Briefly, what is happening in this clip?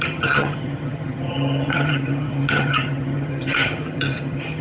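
Knife and fork clinking and scraping against a plate while cooked chicken breast is cut and shredded, in irregular sharp taps. A steady low hum runs underneath.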